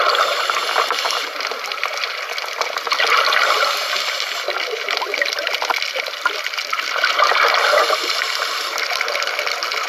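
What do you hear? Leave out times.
Scuba diver's regulator underwater.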